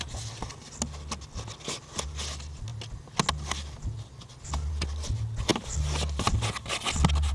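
Fingers scraping and clicking against a plastic interior trim panel while feeling for its clip holes, with a steady scatter of sharp clicks. A low pulsing bass pattern runs underneath, and the sound grows louder about halfway through.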